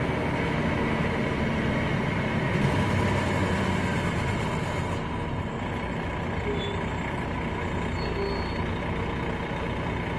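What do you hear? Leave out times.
The Detroit Diesel Series 60 diesel engine of a 2001 MCI D4000 coach, heard from on board while the bus drives.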